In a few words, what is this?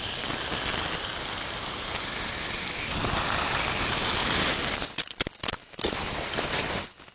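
gas burner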